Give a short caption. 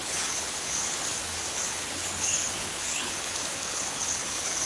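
Flock of Bohemian waxwings calling: many high, thin ringing trills overlapping almost without a break.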